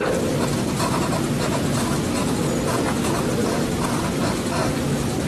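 Pencil drawing on paper: faint, short scratching strokes, one after another.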